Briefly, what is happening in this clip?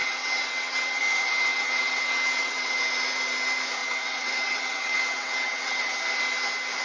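A Black & Decker two-setting heat gun is switched on and runs steadily, its fan blowing with a steady whine, as it heats a laptop motherboard for a GPU solder reflow.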